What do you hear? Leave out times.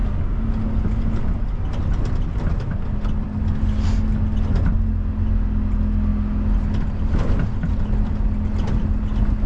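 Dennis Elite garbage truck driving, heard from inside the cab: a steady engine and road drone with scattered knocks and rattles throughout.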